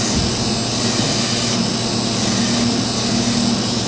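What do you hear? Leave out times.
Electric nail drill running steadily, its fine bit grinding gel and glued-on decorations off a fingernail: a constant motor hum under a grinding hiss.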